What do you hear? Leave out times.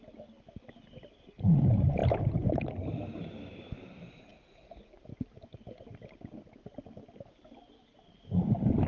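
Scuba diver's exhaled breath bubbling out of the regulator, heard underwater.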